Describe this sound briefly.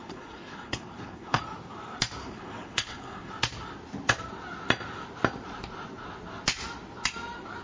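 Butcher's cleaver chopping through a goat leg on a wooden chopping block.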